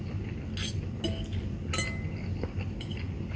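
Metal spoon and fork clinking and scraping against a porcelain bowl: five or six separate clinks, each with a brief ring, over a faint low hum.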